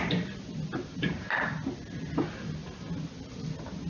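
A few light clicks and taps of a fork against a plate as raw chicken breasts are picked at, the third tap the loudest.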